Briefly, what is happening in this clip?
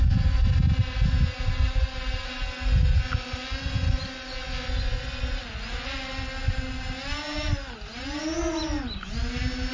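RG 106 quadcopter drone's motors and propellers whining steadily in flight.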